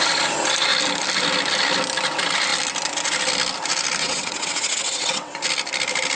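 Hand-held turning tool cutting into the face of a large wooden disc spinning on a lathe: a continuous rough scraping hiss as wood chips are shaved off. It eases off briefly about three-quarters of the way through.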